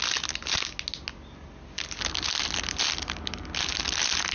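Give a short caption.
Clear plastic packaging crinkling as a foam roll-cake squishy is squeezed through its sealed bag.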